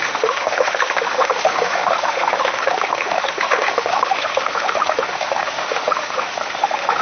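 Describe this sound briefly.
Shallow rocky stream running and babbling over stones.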